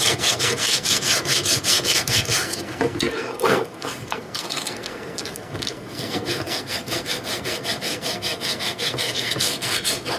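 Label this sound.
sanding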